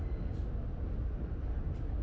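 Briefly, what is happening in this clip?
New York City subway train running through a tunnel, heard from inside the car: a steady low rumble, with the wheels squealing on the rails several times.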